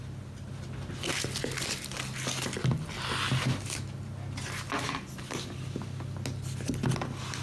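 Rustling and crinkling of protective wrapping and a paper hang tag as a leather handbag is handled, with a few sharp clicks and taps. A faint steady low hum runs underneath.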